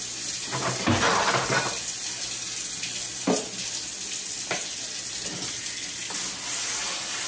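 Kitchen faucet running into a stainless sink during hand dishwashing. Dishes clatter loudly about half a second in, with a single sharp knock a couple of seconds later.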